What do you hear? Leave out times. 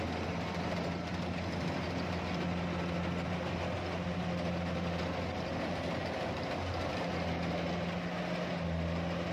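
Kubota rice combine harvester running steadily as it cuts rice, its engine drone mixed with the noise of the cutting and threshing gear.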